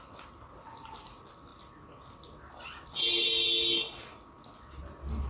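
Soft eating sounds: hands working rice on steel plates and mouths chewing, with small wet clicks. About three seconds in, a loud hiss-like sound lasts just under a second.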